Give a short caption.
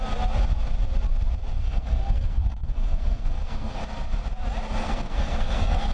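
Loud, steady low rumble with a faint constant hum.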